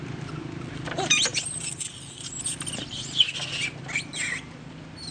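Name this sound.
monkey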